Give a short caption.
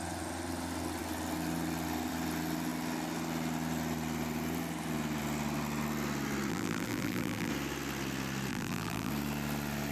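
Ford 5000 tractor's diesel engine working under load as it pulls a trailer of wet gravel up a ramp, growing louder as it approaches.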